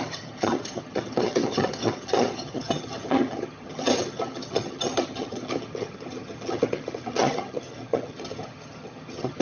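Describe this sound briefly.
Irregular metal clicks and clinks as a bolt, washers and a nut are handled and the nut is threaded on, putting together a homemade sheet-metal shrinking tool.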